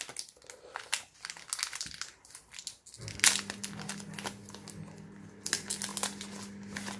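Foil trading-card booster pack wrapper crinkling and tearing as it is pulled open by hand: a run of sharp, irregular crackles.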